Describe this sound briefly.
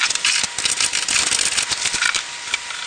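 Sped-up handling noise of sheet-metal cabinet panels and cardboard packing: a rapid, irregular string of clicks, knocks and rustles as glove-port rings are fitted into a steel blast-cabinet panel.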